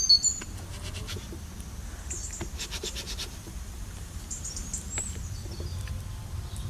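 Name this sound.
bird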